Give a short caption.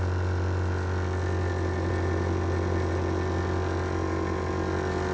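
Air-ride compressor running steadily, pumping up the system's air tank: a loud, steady hum.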